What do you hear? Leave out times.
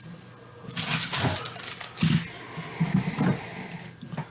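A shrink-wrapped cardboard trading-card box being handled: light rustles of the wrap and scattered clicks and knocks.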